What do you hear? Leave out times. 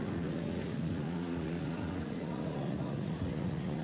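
Several 230cc dirt-bike engines racing, revving up and down with pitch rising and falling through throttle and gear changes.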